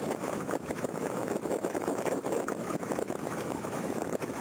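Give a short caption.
A steady rush of wind on the microphone over choppy lake water splashing and crackling, with no engine note.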